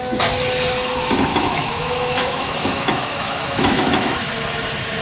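A wooden spoon stirring tom yum broth in a pot, the water just poured onto the fried paste, over a steady hiss, with a few soft knocks of the spoon against the pot.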